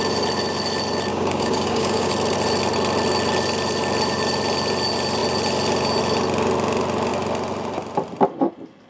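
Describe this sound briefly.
Gryphon wet belt sander running steadily while the cut edge of a glass bottle is held against its abrasive belt to bevel it, a constant motor hum with grinding noise.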